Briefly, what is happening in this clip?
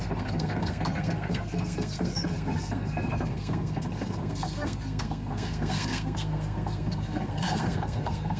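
Link-Belt tracked excavator's diesel engine running steadily as the machine travels off the grass onto pavement, its steel tracks clanking and rattling.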